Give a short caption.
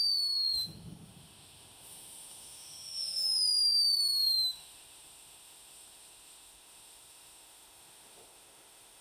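Funke Cuckoo ground fountain firework hissing as it sprays sparks.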